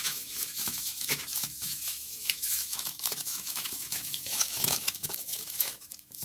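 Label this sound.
foam packaging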